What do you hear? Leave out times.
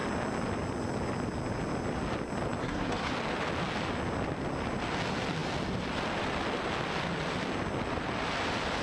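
FPV quadcopter's brushless motors and propellers buzzing in flight, under heavy wind rush on the onboard camera's microphone.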